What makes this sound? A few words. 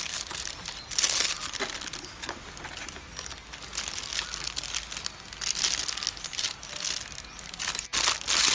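plastic bag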